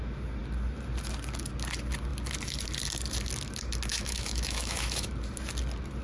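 Foil wrapper of a Pokémon card mini pack being crinkled and torn open by hand. There is a dense crackling from about a second in until about five seconds in.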